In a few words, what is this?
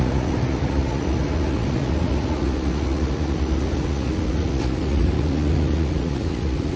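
traffic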